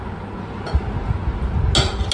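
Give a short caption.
Ceramic dishes and a metal spoon clinking as fish curry is scraped and poured from a plate into a bowl.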